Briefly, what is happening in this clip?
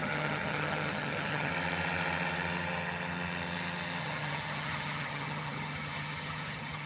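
Multirotor crop-spraying drone's rotors humming steadily as it flies over the field.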